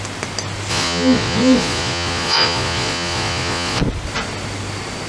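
Two sharp clinks of kitchenware on a stone countertop about two and a half and four seconds in, the first with a short glassy ring, under a steady low hum. Earlier, a bird gives a pair of soft, low hoots.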